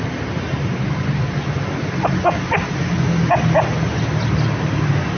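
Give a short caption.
A Bangkok gamecock rooster clucking in short scattered groups.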